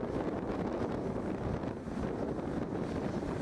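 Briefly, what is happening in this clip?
Airbus A320-232's IAE V2500 jet engines idling with a steady, unchanging noise, mixed with wind buffeting the microphone.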